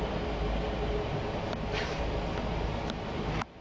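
Steady low hum of a ship's machinery and ventilation on the bridge, with a few sharp clicks. The hum drops away suddenly near the end.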